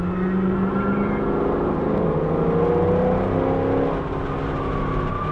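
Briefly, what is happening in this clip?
2014 Camaro 1LE's 6.2-litre V8 heard from inside the cabin, accelerating hard on track.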